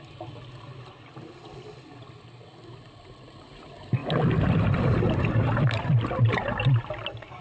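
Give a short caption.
Scuba regulator exhaust bubbles heard underwater through a camera housing.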